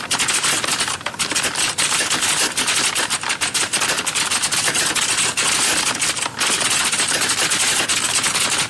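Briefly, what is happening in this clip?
Dense, rapid clatter of computer keyboard keys, many typists at once as in a typing exam centre, going on without a break apart from a couple of brief small dips.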